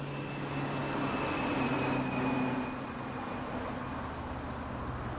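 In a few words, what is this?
traffic noise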